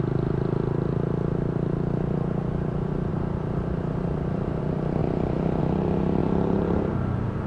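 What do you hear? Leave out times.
Honda ADV 160 scooter's single-cylinder engine running under way, with road noise underneath.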